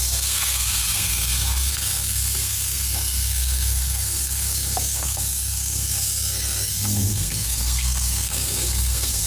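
Hands sloshing and splashing in a tub of water, over a steady high hiss of dissolving fizz bombs. Small clicks and drips come through now and then.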